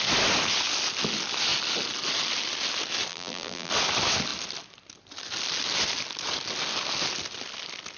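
Thin clear plastic bag crinkling and rustling as it is handled and pulled open, with a short lull about five seconds in.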